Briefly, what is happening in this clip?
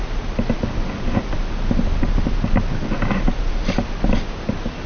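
Irregular light clicks, taps and scuffs of a belayer handling the climbing rope and gear, over a steady low rumble on the microphone.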